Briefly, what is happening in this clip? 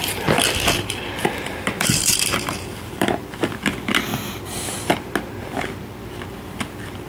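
Plastic rings of a baby's ring-stacking toy being handled, clicking and knocking together in scattered small clusters with quiet gaps between.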